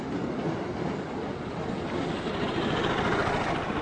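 A motor scooter passing along the street: its engine and road noise grow over about three seconds and begin to ease off near the end.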